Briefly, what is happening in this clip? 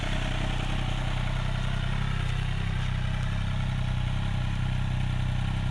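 Triumph Daytona Moto2 765's three-cylinder engine, through an Arrow exhaust, free-revved in neutral.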